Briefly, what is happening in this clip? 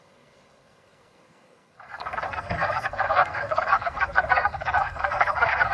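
Chorus of male wood frogs calling to attract mates: many short, duck-like clucking calls overlapping into a dense, continuous din.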